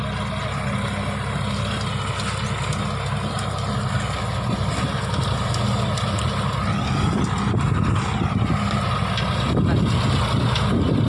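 Tractor engine running steadily under load as it drives a double-rotor rotavator tilling the soil; the sound grows louder and rougher in the last third.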